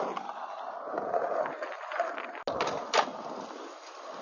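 Skateboard wheels rolling over concrete, with a sharp clack of the board a little past halfway.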